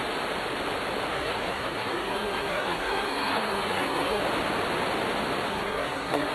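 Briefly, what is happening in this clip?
Steady rushing noise, with a few faint clicks.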